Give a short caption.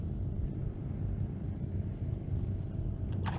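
A steady low motor rumble.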